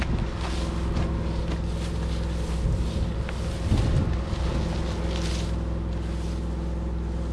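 An engine running steadily at constant speed, with a few light clicks and knocks over it.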